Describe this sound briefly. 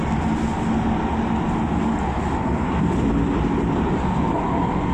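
Inside an SMRT C151 metro train running along the East-West Line: a steady rumble of wheels on rail with humming motor tones through the car.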